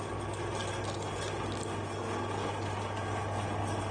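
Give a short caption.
Electric meat grinder running steadily with a strong low hum, its auger grinding frozen ice cream bars and their wooden sticks.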